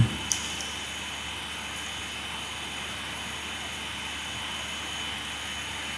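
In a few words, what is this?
computer mouse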